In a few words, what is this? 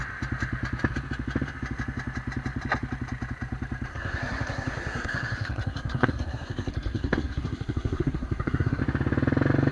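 ATV engine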